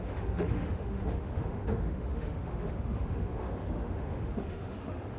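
Escalator running: a steady low rumble with occasional sharp clacks.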